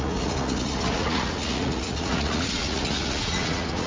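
Steady, loud din of sheet-metal working machinery running in a factory hall, with a faint steady hum underneath.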